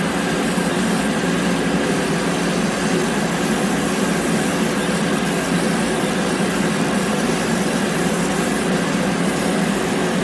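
Laser engraving machine running while it marks a plaque: a steady, even hum and hiss with no breaks.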